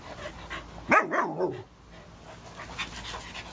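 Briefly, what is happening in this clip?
An American Eskimo Dog and a German Shepherd puppy at rough play, panting and scuffling.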